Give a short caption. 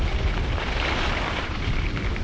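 Heavy wind rumble on the microphone of a skier going downhill at speed.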